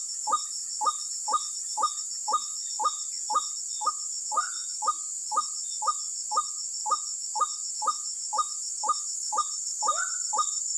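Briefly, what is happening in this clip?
White-breasted waterhen (ruak-ruak) calling.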